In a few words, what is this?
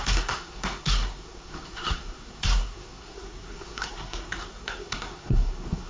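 keyboard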